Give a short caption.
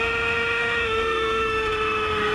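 Yamaha R6's inline-four engine running at high revs under race conditions, with wind noise.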